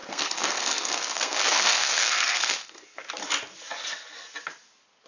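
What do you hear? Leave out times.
Cardboard Lego box being opened and the plastic bags of bricks pulled out onto a table.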